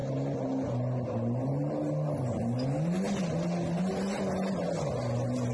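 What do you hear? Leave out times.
Pickup truck engine held at high revs while the truck spins its wheels on gravel. The pitch keeps swinging up and down as the throttle is worked.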